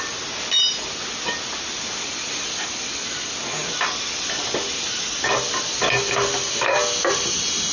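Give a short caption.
Metal clicks and clinks of steel valve-gear parts, the pushrods and rocker arm of a ZS1115 single-cylinder diesel's cylinder head, being handled and fitted into place.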